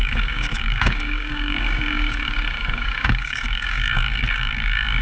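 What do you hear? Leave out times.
Downhill mountain bike running fast down a rough dirt trail.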